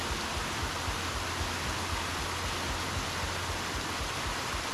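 Steady rush of a mountain stream, with low thumps of walking footsteps about two to three times a second.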